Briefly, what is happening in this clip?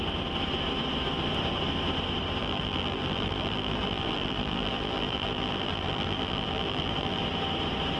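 Steady mechanical drone with a constant hum, even in level throughout.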